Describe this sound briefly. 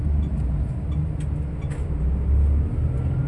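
Shuttle bus running, heard from inside the cabin.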